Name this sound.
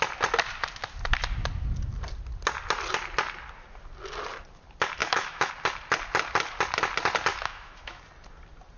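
paintball marker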